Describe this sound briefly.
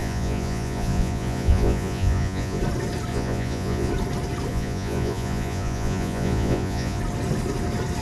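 Steady running-water and pump noise from a reef aquarium's circulation, with a faint constant whine.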